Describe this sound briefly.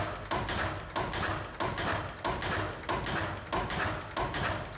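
Crossley single-cylinder stationary gas engine running at a steady speed.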